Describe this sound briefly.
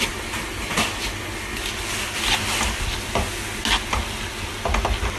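Prawns in coconut-milk gravy simmering in a pot while a metal ladle stirs in fern shoots, with occasional sharp clinks of the ladle against the pot.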